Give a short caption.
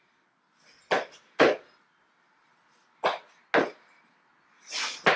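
Feet landing on the floor during jumping lunge jacks.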